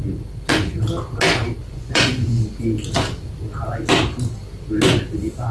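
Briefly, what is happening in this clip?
Metal fork and knife clicking against a plate while cutting and picking at salad.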